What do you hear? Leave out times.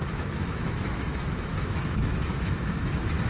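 Narrow-gauge steam locomotive whistling as it nears a level crossing.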